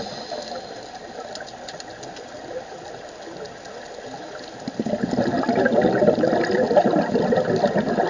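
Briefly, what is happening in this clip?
A scuba diver breathing through a regulator underwater.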